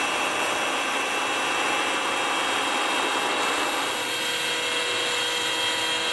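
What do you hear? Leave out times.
YN1530 CNC wood turning lathe running, its cutter shaving a spinning wooden blank into a turned spindle: a steady machine whine over the hiss of cutting wood.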